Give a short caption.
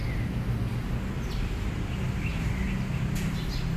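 Small birds chirping now and then, short high calls, over a steady low rumble of outdoor background noise.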